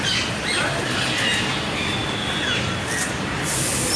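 Several short, high chirps and twitters from small birds, coming in quick separate notes over a steady outdoor background hum.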